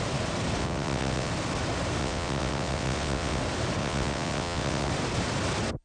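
American Falls at Niagara, a steady rush of falling water, which cuts off abruptly about five and a half seconds in.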